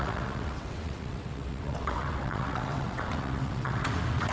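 Table tennis rally: the ball clicking off the paddles and the tabletop in a run of sharp, irregular ticks, thicker from about one and a half seconds in, over a steady low hum.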